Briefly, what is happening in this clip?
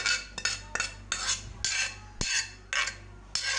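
A spoon scraping and clinking against a steel strainer as boiled chana dal is stirred in it to drain. The strokes come quick and repeated.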